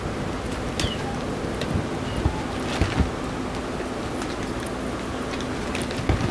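Bengal kittens scrabbling and pawing at a carpeted cat post and dangling toys: scattered light taps and scratches over a steady hiss, the sharpest tap about six seconds in.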